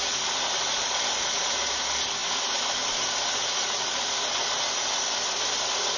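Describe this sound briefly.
Electric bench stone saw running and cutting through a rough stone held by hand on a wet table: a steady, hissing grind.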